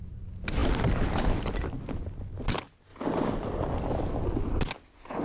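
Two shotgun shots about two seconds apart, the first near the middle and the second near the end.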